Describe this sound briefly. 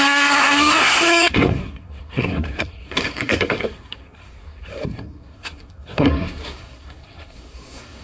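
Handheld router with a flush trim bit running in OSB sheathing.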